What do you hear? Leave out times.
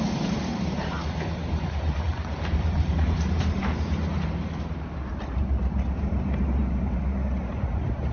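City traffic noise: a steady low rumble of trams and road vehicles on snowy streets.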